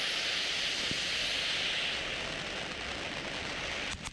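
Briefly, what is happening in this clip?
Ground fountain firework burning.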